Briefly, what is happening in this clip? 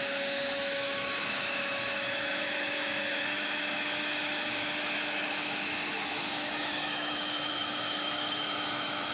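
CNC router spindle running with the bit carving a relief pattern into a wooden board, a steady high whine and cutting noise, with the dust-collector blower drawing chips through the spindle's extraction hose. The tone of the cutting shifts a few times as the bit moves through the pattern.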